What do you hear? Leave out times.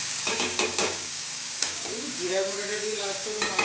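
Broccoli frying with a steady sizzle in an aluminium kadai, stirred with a metal spatula that scrapes and clicks against the pan.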